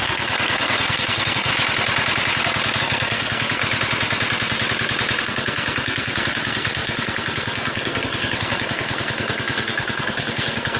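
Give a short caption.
Small single-cylinder diesel engine of a Quick Capung Metal two-wheel hand tractor chugging steadily with rapid, even firing pulses as it pulls a harrow through a wet rice paddy. It grows gradually fainter as the tractor moves away.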